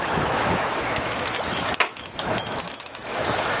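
Wind buffeting the microphone over the sea on an open boat deck, a steady rushing noise. About halfway through there is a sharp click, followed by a short run of rapid light ticks while the wind eases for a moment.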